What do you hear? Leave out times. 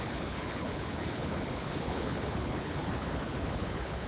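Sea surf breaking and washing around shoreline rocks: a steady, even rush of waves.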